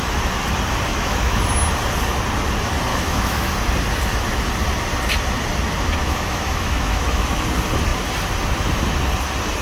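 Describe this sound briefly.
Steady outdoor city-street noise: a low rumble of road traffic, with no distinct event standing out.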